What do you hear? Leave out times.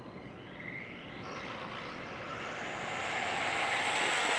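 Brushless Traxxas Slash 4x4 RC truck with a Castle 1415 motor making fast pass-bys: a high electric motor whine with tyre noise that swells and drops in pitch as it goes by. There are three loud passes.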